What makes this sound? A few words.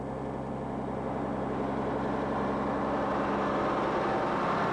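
tractor engine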